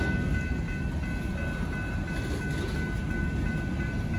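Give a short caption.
Union Pacific coal train's gondola cars rolling steadily past a grade crossing: a continuous low rumble with irregular clacks of wheels over the rail joints. Over it the crossing bell rings steadily as a high, even ringing.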